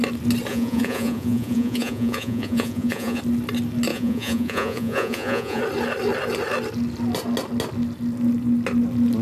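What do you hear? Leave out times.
Chopped onion, garlic and chili sizzling in oil in a metal pot as a metal spatula stirs and scrapes them, with frequent clicks of the spatula against the pot: the aromatics being sautéed for chicken adobo. A steady low hum runs underneath.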